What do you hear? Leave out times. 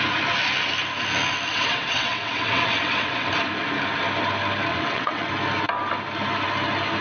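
Bandsaw running steadily with a constant hum.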